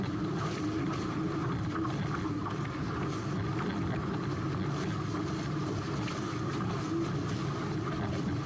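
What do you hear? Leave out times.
Hobie 18 catamaran hull slicing through choppy water at about 18 mph: a loud, steady rush of water and spray.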